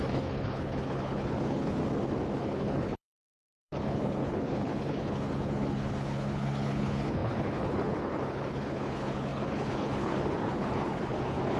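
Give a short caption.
Outboard motor of a small inflatable boat running steadily at moderate speed, the boat under way but not planing, with wind and water rushing past.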